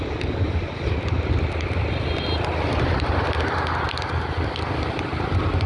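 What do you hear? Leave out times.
Wind rushing over the microphone of a moving motorbike, a steady buffeting noise with the motorbike's engine running underneath.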